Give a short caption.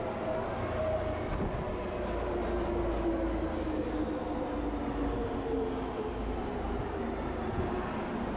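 MTR Disneyland Resort Line electric train pulling in alongside the platform and slowing.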